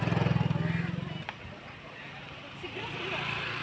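A motorcycle passing close by, its engine's rapid exhaust pulses loudest about half a second in and fading away after about a second and a half, followed by street noise with people's voices.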